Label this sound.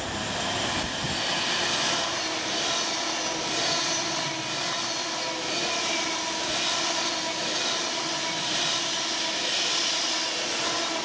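train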